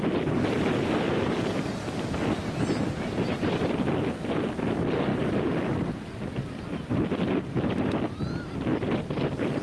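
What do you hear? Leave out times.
Small waves breaking on a sandy shore, mixed with wind rumbling on the microphone.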